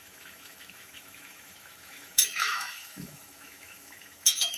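A metal spoon clinks twice against a metal kadai (wok), about two seconds apart, each knock ringing briefly.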